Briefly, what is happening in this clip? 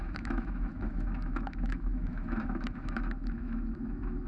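Car driving on a wet road in rain: steady tyre and wind noise, with many small ticks of raindrops hitting the GoPro.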